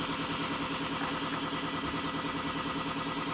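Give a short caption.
An engine running steadily at idle, a fast even throb with a steady hum.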